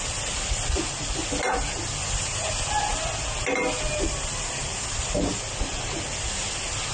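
Diced chicken breast simmering in garlic water in a pan, with a steady sizzling hiss. A spatula stirs it and knocks against the pan three times, about two seconds apart.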